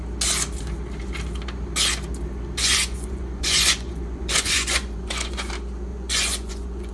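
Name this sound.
knife cutting paper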